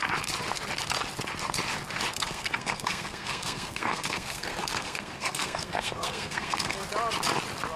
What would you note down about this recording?
Metabolic Studio Sonic Division Archives: Recording of mule hoofs taken during "100 Mules Walk the Los Angeles Aqueduct. Recorded with two Shure VP64 microphones attaches to either side of saddle on one mule